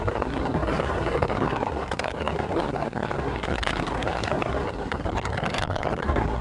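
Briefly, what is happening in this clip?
Strong wind buffeting the microphone with a steady low rumble, over the hiss of Baltic Sea surf breaking on the beach.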